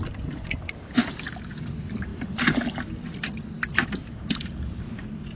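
Water splashing and trickling in a plastic bucket of freshly caught yellow perch, in irregular short splashes, over a steady low rumble.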